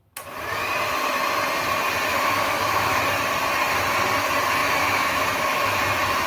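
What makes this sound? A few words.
hand mixer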